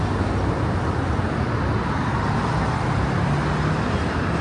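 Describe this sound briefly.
Road traffic: a steady noise of cars and taxis driving along a multi-lane city road.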